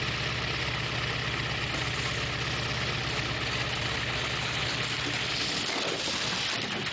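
Pickup truck engine idling steadily, a low even hum. About six seconds in, a brief rush of snow as the sled and its rider slide into the snow close by.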